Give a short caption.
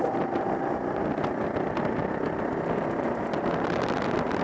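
Go-kart engine running under throttle on track, its pitch climbing slowly as the kart accelerates, under heavy wind noise on the onboard microphone.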